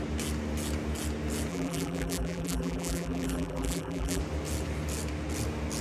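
Hand ratchet being worked back and forth on a hose-flange bolt of a Hitachi EX270LC-5 excavator's swing motor, a short rasping click about three times a second, over a steady low hum.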